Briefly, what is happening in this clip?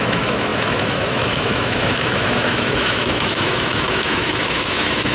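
Kato N scale ALCO PA-1 model locomotive running at low speed along the track.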